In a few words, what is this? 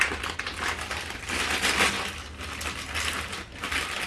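plastic packet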